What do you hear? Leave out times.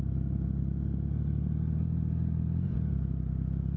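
Triumph Speed Triple 1050's inline three-cylinder engine running steadily while the bike rolls at low speed, heard from on the motorcycle.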